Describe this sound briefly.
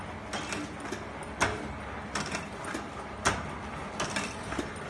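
CNC steel-strip bending machine running through its clamp-forming cycle.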